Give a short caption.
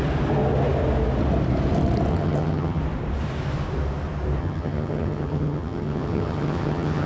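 Rushing, splashing water around a river-rapids raft as it passes waterfalls, with wind buffeting the microphone.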